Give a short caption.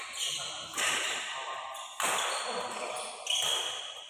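Badminton rally.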